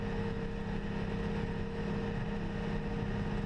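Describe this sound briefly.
New Holland TM165 tractor's diesel engine running steadily while pushing a front snow plough.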